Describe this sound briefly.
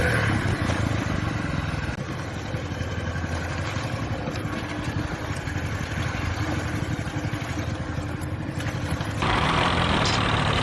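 Vehicle engine running.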